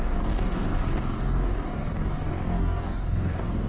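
A steady, low rumble from a sound-design soundscape, with most of its weight in the bass and little high end.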